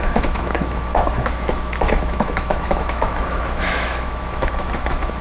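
Computer keyboard typing: irregular, separate keystrokes, a few a second.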